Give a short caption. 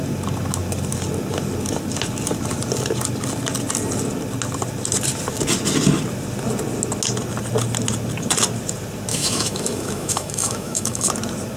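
Small screwdriver driving three little metal screws into the front of a soldering iron's plastic handle: irregular light clicks and scrapes of metal on metal, with handling noise.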